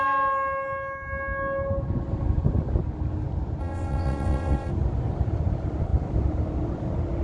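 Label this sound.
locomotive horn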